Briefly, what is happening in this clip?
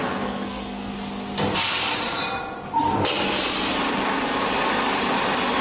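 Grain packing machine (weigh-filler) running: its feeder motor hums steadily over a continuous rush of grain pouring from the hopper spout into a bag.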